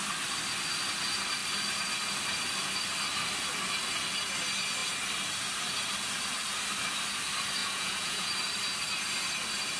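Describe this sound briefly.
Single-phase 250 floor grinder running steadily as its grinding head works over a concrete floor: a continuous, unchanging grinding noise that is strongest in the high range.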